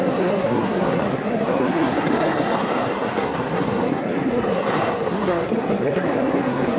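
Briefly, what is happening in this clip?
Vehicle engine under way.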